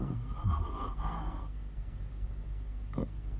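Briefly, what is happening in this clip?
A man breathing heavily and sighing.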